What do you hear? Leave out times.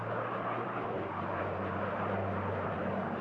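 Boeing 747SP jetliner's four turbofan engines running at takeoff power on the runway: a steady, dense jet rush.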